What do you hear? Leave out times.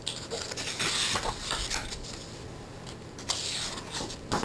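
Pages of a paper colouring book being turned and smoothed flat by hand: paper rustling and sliding in several stretches, with scattered light taps and clicks.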